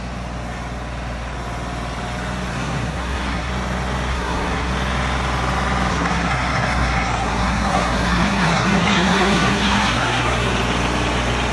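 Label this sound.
tractor engine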